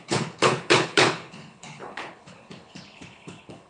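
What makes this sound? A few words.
hammer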